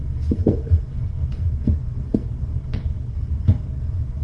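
About eight light, irregular clicks and taps, the loudest less than a second in, over a steady low hum.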